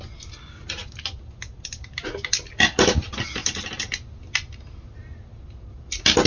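Small RC car parts and hand tools being handled: scattered light clicks and clacks, with a louder cluster of clatter about two and a half seconds in and another near the end.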